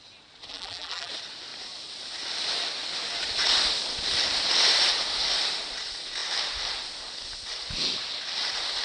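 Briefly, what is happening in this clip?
Skis sliding and scraping over packed snow, with wind rushing on the microphone.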